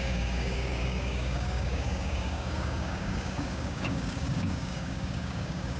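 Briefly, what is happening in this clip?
Heavy diesel construction machinery running steadily, its engine note shifting and rising a couple of times as it is worked.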